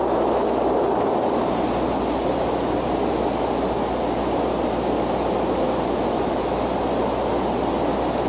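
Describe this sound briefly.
A flock of Bohemian waxwings calling.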